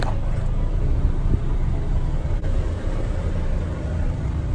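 A car's engine runs in a steady low rumble. In the first moment, the brittle hollow pink balls under the tyre finish cracking with a short crunch, and there are a couple of faint ticks later.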